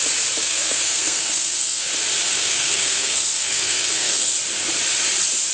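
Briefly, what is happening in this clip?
Compressed-air paint spray gun hissing steadily as it sprays silver paint onto an exhaust-fan frame and motor housing.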